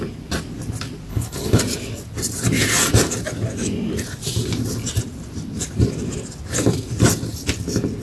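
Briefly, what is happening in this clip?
Rolled newspaper tubes being pulled tight and woven by hand.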